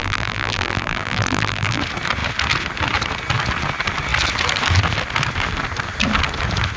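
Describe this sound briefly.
Steady rushing wind and road noise from a vehicle moving at speed, with constant crackling and occasional low thuds of wind buffeting the phone microphone.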